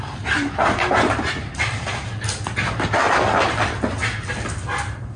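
A dog panting in short, uneven breaths, the loudest a little past two and a half seconds in, over a steady low hum.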